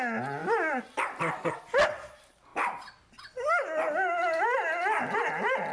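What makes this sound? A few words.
dog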